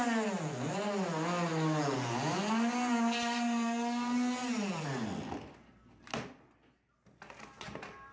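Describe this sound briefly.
Handheld power tool cutting into drywall just above a countertop. Its motor pitch dips and rises with the load, holds steady.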